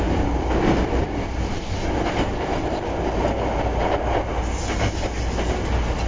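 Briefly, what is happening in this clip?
Hankyu 9300 series electric train running at steady speed, heard on board: a steady low rumble of wheels on rail with clickety-clack from the rail joints.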